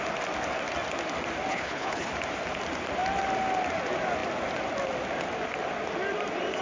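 Large football stadium crowd applauding and shouting, a steady dense roar of the home fans with individual voices rising out of it.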